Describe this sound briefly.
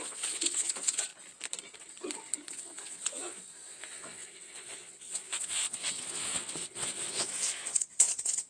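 Plastic packaging bag crinkling and rustling as it is handled.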